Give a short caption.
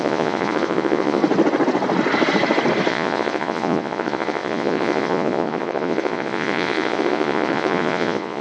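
Kamov Ka-32 coaxial-rotor helicopter hovering low over the sea, its turbines and twin rotors running loudly and steadily while it fills a slung water bucket, the noise swelling and easing slightly as it holds position.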